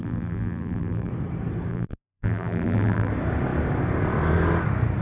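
Motor scooter traffic on a busy street: engines running and road noise, with a short dropout to silence about two seconds in.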